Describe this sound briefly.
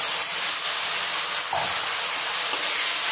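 Tomato purée hitting hot oil and browned onions in a pan.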